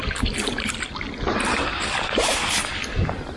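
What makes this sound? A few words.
fish splashing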